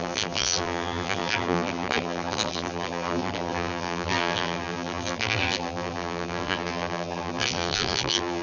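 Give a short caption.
Irregular metallic clicks and clacks of a 1902 Singer 48K sewing machine's long steel slide plate being slid open and shut by hand, with fingers handling the parts in the shuttle area beneath it.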